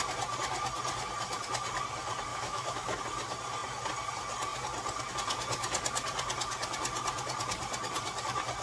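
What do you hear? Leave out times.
KitchenAid 7-quart stand mixer running steadily with its dicing attachment, cutting celery into small cubes.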